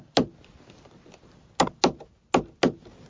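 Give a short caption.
Hammer striking a chisel to cut out rotten wood from a wooden boat's beam shelf and planking.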